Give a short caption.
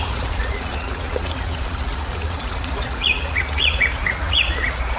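A bird chirping in two quick runs of short, high notes over a steady low rumble.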